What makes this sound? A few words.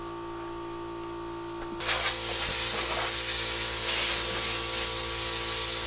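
air blow gun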